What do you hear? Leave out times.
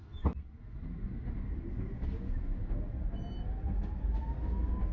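Tram running on rails with a low steady rumble.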